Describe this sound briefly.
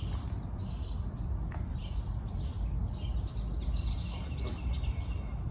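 Outdoor ambience: a steady low rumble under repeated high chirping bird calls, some drawn out into short trills.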